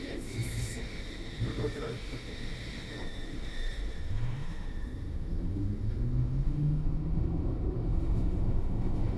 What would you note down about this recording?
Tram 4 between Porte de Hal and Gare du Midi, Polish or Russian people speaking.